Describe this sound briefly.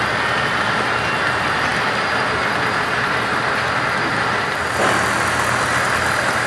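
HO scale model freight train running steadily along the track, its diesel locomotives and cars making an even, continuous running noise.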